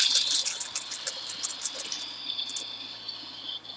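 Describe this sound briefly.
Scattered small clicks and faint rustling on an open microphone.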